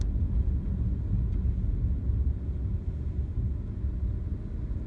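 Steady low rumble of a car driving, its engine and tyre noise heard from inside the cabin.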